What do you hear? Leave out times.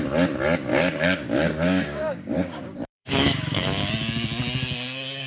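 Underbone motorcycle's small single-cylinder engine revving hard under load on a steep dirt hill climb, its pitch wavering up and down.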